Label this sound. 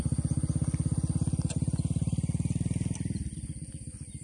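engine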